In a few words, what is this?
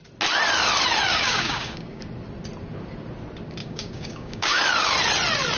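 power tool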